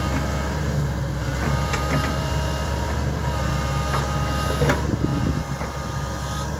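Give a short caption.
Hitachi tracked excavator's diesel engine running steadily while the machine digs into peat, with whining tones that come and go and shift in pitch as the boom and bucket move.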